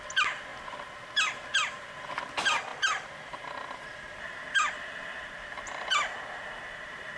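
Red-bellied woodpecker calling: about eight short, loud calls, each sweeping sharply down in pitch, mostly in pairs a fraction of a second apart, at irregular intervals.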